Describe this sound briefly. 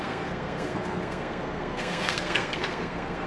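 Plastic shredded-cheese bag crinkling and rustling in short bursts as cheese is shaken out of it, over a steady low hum.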